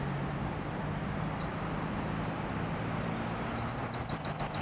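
Wilson's warbler singing: a quick chattering run of about nine sharp, high chips starting a little past the middle, over a steady low background hum. The sound cuts out abruptly just before the end.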